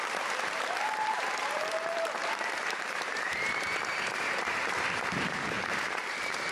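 Audience applauding steadily through a curtain call, with a few cheers and whoops rising over the clapping.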